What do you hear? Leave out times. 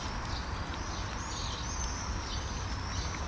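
A cat eating cubed cat food from a plastic tray, with faint chewing clicks.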